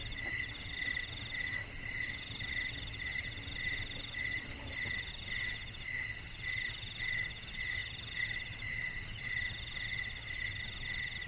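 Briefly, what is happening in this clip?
Chorus of night insects calling together. A fast, steady, high trill is the loudest.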